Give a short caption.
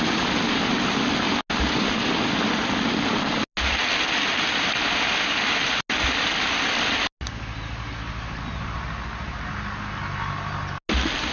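Meat sizzling and bubbling in a wok: a steady hiss, broken off abruptly several times by edits between shots.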